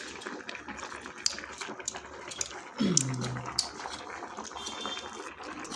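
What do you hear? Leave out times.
Hotpot broth simmering on a tabletop burner: a low bubbling hiss with scattered small clicks and pops.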